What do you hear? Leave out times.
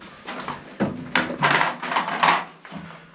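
Scuffing and scraping of shoes and clothing on gritty concrete and rubble, with scattered knocks, as a person climbs down through a round hole in a concrete bunker floor.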